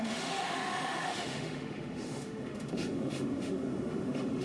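Forge running loudly with a steady whine, which breaks off about one and a half seconds in. Then, over a low steady rumble, a glowing Damascus steel billet on the anvil is scrubbed with a wire brush: a few sharp scratching strokes near the end.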